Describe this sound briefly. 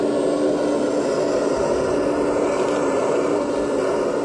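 Radio-controlled hydraulic scale model of a Liebherr 970 crawler excavator working.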